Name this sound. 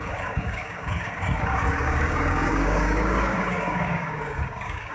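motor grader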